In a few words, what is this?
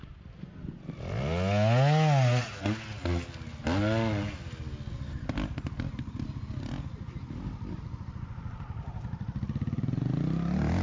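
motorcycle engine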